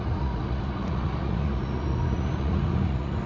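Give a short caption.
MAN NL323F city bus heard from inside the cabin.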